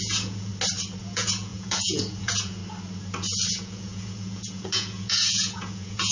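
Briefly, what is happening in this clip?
Utensils and a steel plate clinking and scraping against a pot as chopped vegetables are tipped into salted water for blanching.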